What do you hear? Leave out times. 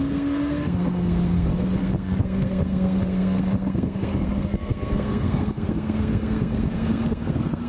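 Honda CBR600RR's inline-four engine running under load.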